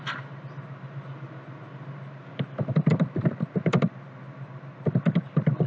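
Typing on a computer keyboard in quick runs of keystrokes: a burst at the start, a pause of about two seconds, then runs of keys from about two and a half seconds in and again near the end, over a steady low hum.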